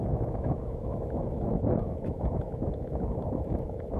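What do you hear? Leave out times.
A boat's engine runs with a steady hum under a constant low rush, while indistinct voices and occasional knocks come from the deck.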